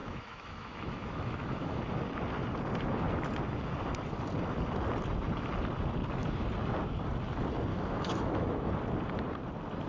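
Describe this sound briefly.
Wind buffeting the camera microphone on a fast mountain-bike descent, with tyres rumbling over a loose, rocky dirt trail and the bike rattling and knocking over bumps.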